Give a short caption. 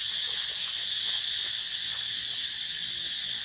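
Steady high-pitched drone of insects, unchanging throughout.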